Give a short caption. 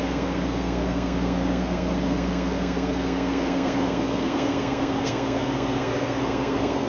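Steady machinery hum inside a vehicle, a low drone made of several unchanging low tones over a faint hiss.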